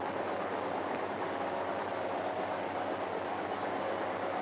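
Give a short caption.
Steady rumble of a river launch running at speed, its engine running under the rush of water along the hull and wake, heard on board.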